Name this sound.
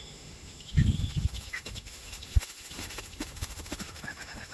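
field ambience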